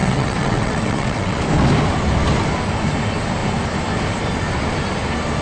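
Bus engine and road noise heard from inside the cabin while driving: a steady low rumble that swells briefly about one and a half seconds in.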